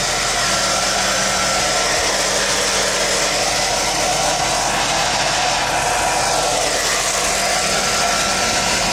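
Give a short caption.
Hand-held hair dryer running continuously, blowing a dog's wet coat dry: a steady rush of air over a faint motor hum, its tone sweeping slowly a few times.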